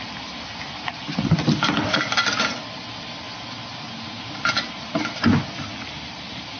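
Wire pet cage rattling and clattering as a kitten climbs and claws at the bars, in two bursts of quick clicks: one about one and a half seconds in, a shorter one about four and a half seconds in.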